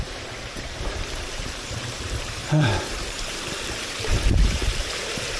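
Steady rush of flowing stream water, with a short vocal grunt about three seconds in and a low thud about a second and a half later.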